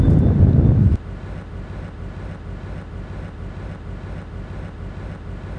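Loud low outdoor background rumble that cuts off abruptly about a second in, followed by a faint steady low hum for the rest.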